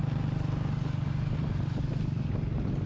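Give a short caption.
Small underbone motorcycle engine running steadily while riding over a rough dirt track, with rattling from the bike.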